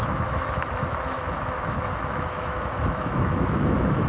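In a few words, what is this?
wind noise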